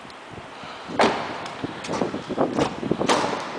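A 2009 Nissan Maxima's rear passenger door being pushed shut with a thud about a second in, followed by lighter knocks and a sharp click a little over three seconds in.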